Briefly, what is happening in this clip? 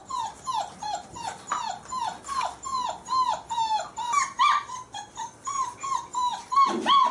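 Month-old German Shepherd puppies whining and yelping over and over.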